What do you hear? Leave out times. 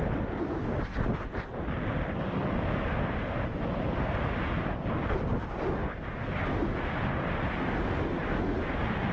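Loud, steady rush of freefall air blasting across the camera microphone during a tandem skydive.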